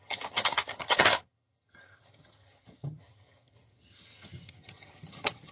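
Handling noise from someone working inside a cramped under-floor locker: a burst of rustling and clattering lasting about a second and a half, then a few soft knocks and clicks.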